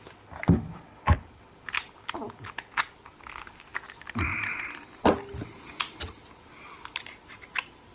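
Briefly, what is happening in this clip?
Handling clicks and knocks from an e-juice dropper bottle and a vape mod with its atomizer.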